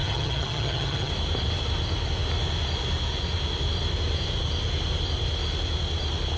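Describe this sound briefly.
Norfolk Southern diesel locomotives idling in a rail yard: a steady low rumble.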